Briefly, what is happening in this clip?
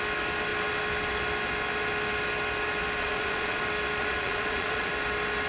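Commodore 900 computer running: a steady hum made of several held tones, from its fan and spinning hard disk.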